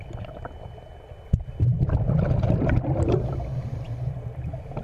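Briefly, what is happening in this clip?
Underwater scuba sound.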